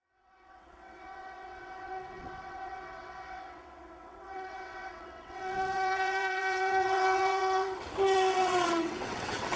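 Indian Railways electric locomotive's air horn sounding long blasts as the train approaches, briefly broken off and resumed, then dropping in pitch as the locomotive passes. The rumble and clatter of the passing coaches follows, and the sound cuts off suddenly near the end.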